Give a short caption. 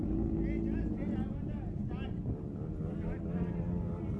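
Kawasaki Ninja ZX-14R inline-four engine running steadily at low revs as the bike rides slowly, under a voice over a loudspeaker.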